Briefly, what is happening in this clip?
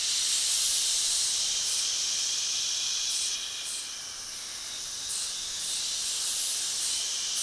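A chorus of human voices imitating insects.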